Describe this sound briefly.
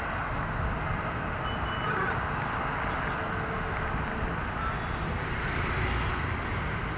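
Steady road traffic noise of cars and buses passing on a rain-wet road.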